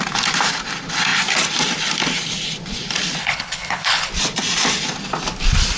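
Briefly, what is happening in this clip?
Construction paper rustling and crinkling as it is folded in half and creased down by hand, with sharp crackles.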